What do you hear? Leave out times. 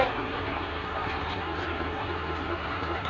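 Steady background din with a low hum underneath, faint short tones drifting in and out, and a few sharp clicks.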